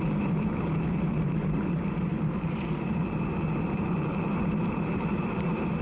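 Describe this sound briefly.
Steady rush of wind buffeting a handlebar-mounted camera's microphone, mixed with tyre noise from a road bicycle rolling at speed on asphalt.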